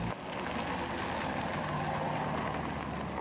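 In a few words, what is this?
tyres on gravel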